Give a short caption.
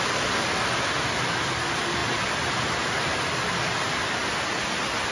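Three-rail O-gauge model trains running on a layout.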